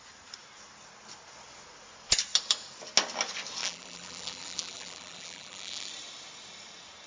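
Sharp metallic clicks and clatter of a hand tool working against a power seat's metal track mechanism: three quick clicks about two and a half seconds in, then a rapid cluster of clicks and rattles, then a few lighter ticks.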